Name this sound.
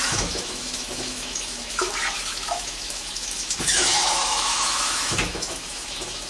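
water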